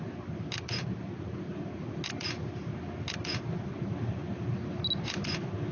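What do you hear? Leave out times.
Single-lens reflex camera taking single shots.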